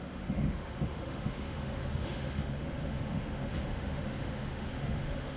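A low steady rumble with a few soft knocks, then near the end hot oil in a frying pan starts sizzling and crackling as limpet paste goes in with the garlic.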